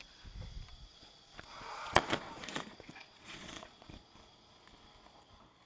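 Rustling and bumping from a handheld camera being moved about, with a sharp knock about two seconds in; it fades away over the last second or so.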